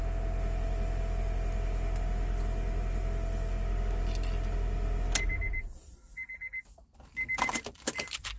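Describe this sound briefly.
Honda Prelude's engine humming steadily in the cabin.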